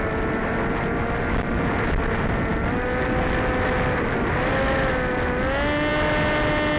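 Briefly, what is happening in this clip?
Onboard sound of an FPV model aircraft in flight.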